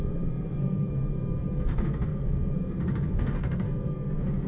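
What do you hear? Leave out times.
Cabin noise inside an Embraer E190/195 jet taxiing.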